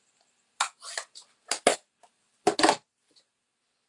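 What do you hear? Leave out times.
Hard plastic clacks and knocks of stamping supplies, an ink pad and a clear acrylic stamp block, being handled and set down on a desk.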